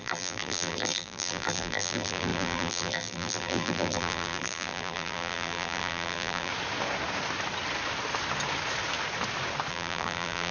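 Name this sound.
ratchet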